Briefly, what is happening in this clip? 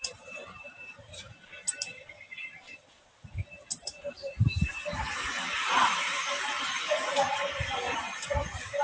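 Stray background noise coming through participants' unmuted microphones on a video call.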